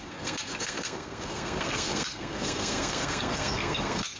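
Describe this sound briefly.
Plastic packaging crinkling and rustling, with metal parts clinking and knocking, as table saw wheel-assembly parts are pulled from the carton and unwrapped.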